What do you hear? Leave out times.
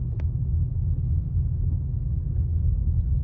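Steady low rumble of a car's engine and tyres heard from inside the cabin while driving on a wet road.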